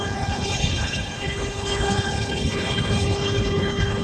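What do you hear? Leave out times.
Four 2.2 kW spindles of a four-head CNC wood router running at 24,000 rpm while the machine carves, a steady high whine with a ladder of overtones over rougher machine noise.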